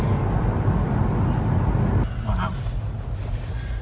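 Tyre and road rumble heard inside the cabin of a Honda e, an electric car with no engine note. The rumble is loud and steady, then drops off suddenly about two seconds in.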